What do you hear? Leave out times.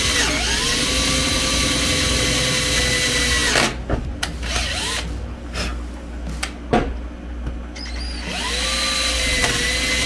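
Cordless drill with a 3/8-inch bit boring down into the wooden axe handle in the eye, where the steel wedge was, to open the hole for a tapered maple wedge. It runs in several bursts.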